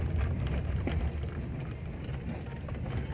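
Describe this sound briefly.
Car cabin noise while driving slowly over a rough, wet dirt road: a steady low engine and tyre rumble with small knocks and rattles from the bumps.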